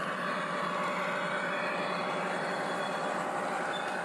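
Electric model trains running past close by: a steady noise of motors and wheels on the rails, with a faint whine.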